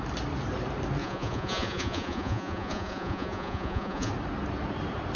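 Paper wrapping around a new smartphone being peeled open by hand: faint rustling with a few light ticks, the sharpest near the end, over steady room noise.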